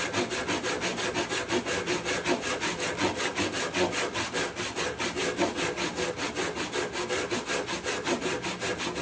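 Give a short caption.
Disston tenon saw cutting a tenon by hand in hard honey locust, in steady, even back-and-forth strokes.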